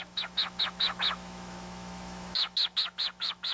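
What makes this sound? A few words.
cockatiel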